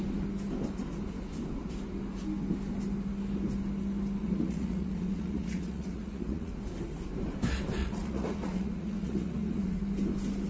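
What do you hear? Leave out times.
Passenger train running: a steady rumble with a constant low hum and scattered clicks and knocks.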